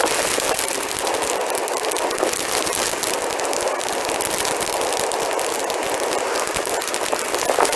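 Freshly lit pile of dry brush and branches burning, crackling with a dense, irregular run of small snaps and pops.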